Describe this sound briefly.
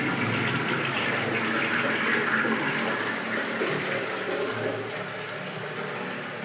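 Wall-mounted plastic flush cistern emptying through its down-pipe into a ceramic squat toilet pan.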